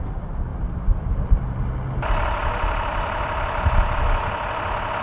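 A vehicle passing on the road, low and rumbling. About two seconds in, this cuts suddenly to a louder, steady engine noise of large emergency vehicles idling.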